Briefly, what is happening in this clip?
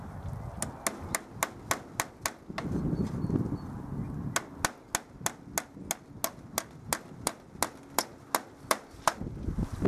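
Hammer driving nails into a wooden post.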